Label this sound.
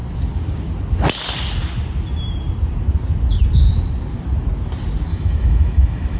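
golf club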